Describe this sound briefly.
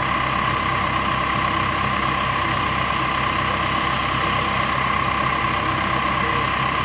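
Case 580 Super L backhoe loader's diesel engine idling steadily.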